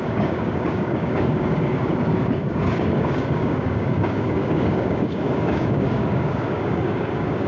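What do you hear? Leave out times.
Sri Lankan rail car T1 515 running along the track, heard from its open side window: a steady running drone with wheel-on-rail noise and occasional clicks over rail joints.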